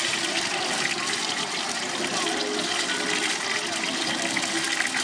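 Hot oil sizzling and bubbling steadily as corn on the cob deep-fries in it.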